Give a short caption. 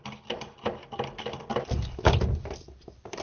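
Handling noise from working fish sticks and electrical cable: irregular clicks, knocks and rustles.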